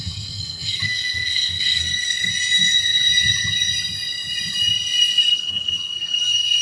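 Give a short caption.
Steel wheels of a slow freight train squealing against the rails as intermodal cars roll past.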